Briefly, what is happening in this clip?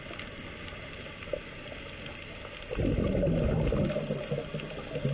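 Underwater sound picked up by a submerged camera: a steady hiss with faint clicks and faint humming tones that shift in pitch now and then.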